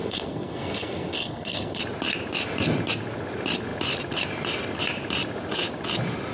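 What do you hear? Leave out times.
Wire brush scrubbing a carbon-fouled spark plug clean, in short, uneven scratching strokes.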